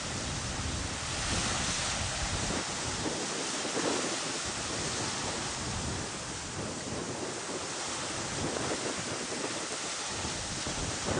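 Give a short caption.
Strong wind buffeting the microphone in uneven low rumbles, over the rushing hiss of choppy, wind-whipped sea.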